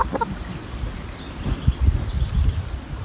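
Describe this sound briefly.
Free-ranging chickens clucking.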